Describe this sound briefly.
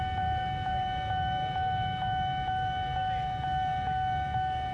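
A steady, unbroken siren-like tone that holds one pitch, over a low rumble of road traffic.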